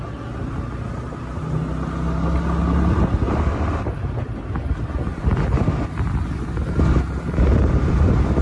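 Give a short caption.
Sport motorcycle engine running while riding at road speed.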